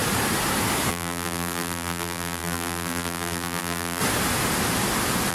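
Fast mountain river rushing in whitewater rapids over boulders: a steady, unbroken rush of water.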